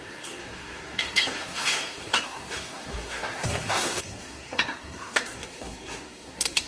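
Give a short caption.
Tableware clatter in a buffet dining room.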